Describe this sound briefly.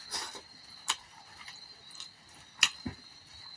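Close-up eating sounds: chewing and mouth smacking on spiced chicken drumsticks, with scattered sharp clicks and short wet bursts. A faint steady high whine runs underneath.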